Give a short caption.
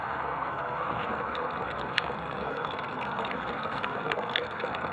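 Water trickling steadily from the outlet hose of the compost heater's pumped water loop into a tub, with a few faint clicks.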